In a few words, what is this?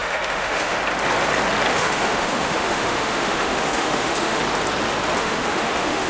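nature sounds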